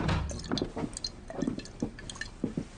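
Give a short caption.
Footsteps on a wooden floor with rustling of clothing: a string of soft, irregular knocks and taps.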